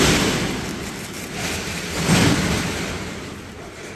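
Cloth rustling as a pair of white trousers is handled and spread out close to the microphone, with one sharper flap of the fabric a little over two seconds in, then dying away.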